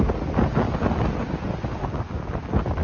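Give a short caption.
Strong wind buffeting the microphone.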